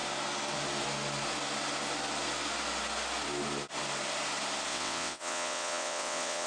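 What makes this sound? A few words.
floor sander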